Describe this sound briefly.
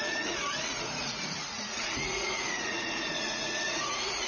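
Corded electric drill with a long auger bit boring into hardwood boat timbers, the motor's pitch sagging and recovering as the bit bites.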